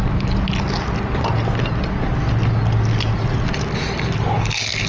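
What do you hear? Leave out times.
Crunchy fried krupuk crackers being bitten and chewed close to the microphone.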